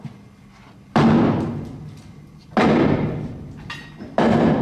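Three heavy hammer blows on steel, evenly spaced about a second and a half apart, each ringing away over about a second, driving a bolt into the locomotive's buffer beam to line up the holes.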